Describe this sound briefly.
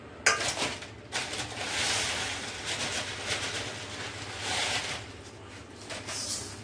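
Dry vermicelli poured into an empty aluminium kadhai: a rustling patter of thin dry strands sliding and landing on the metal, in two pours.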